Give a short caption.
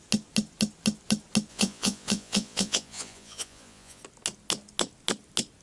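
Wooden mallet striking thin wooden stakes, driving them into the ground for a stake fence.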